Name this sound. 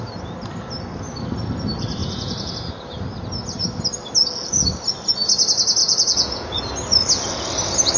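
bird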